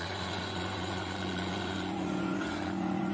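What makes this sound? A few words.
tractor engine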